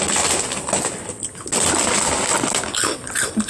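Crunchy Flamin' Hot Cheetos being bitten and chewed close to the microphone: irregular crunches in clusters, loudest about one and a half seconds in.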